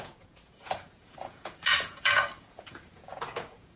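Objects being handled and set down on a wooden tabletop: two sharp knocks about halfway through, half a second apart, among faint ticks and rustles.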